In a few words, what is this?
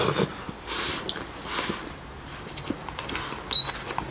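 squeaky toy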